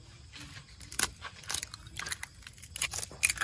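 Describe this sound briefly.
Raw eggs being cracked and their shells pulled apart by hand, one after another, over a hollowed-out watermelon half.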